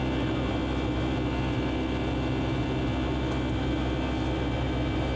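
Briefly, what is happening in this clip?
Boeing 757-200's Pratt & Whitney PW2000 turbofan at climb power, heard from inside the cabin beside the engine: a loud, steady drone with several constant tones over a low rumble.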